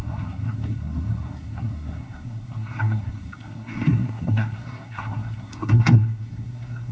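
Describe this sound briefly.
Water slapping against an aluminium fishing boat's hull under a steady low rumble, with scattered sharp knocks and clicks from gear on the boat.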